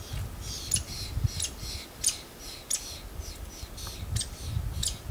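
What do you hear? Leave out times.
Lewis's woodpecker nestlings begging from the nest hole.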